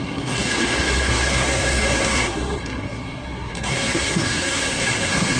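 Digital-control liquid filling machine's pump running twice for about two seconds each, a steady whine that stops for about a second between the two fills, as it dispenses water into a plastic bucket.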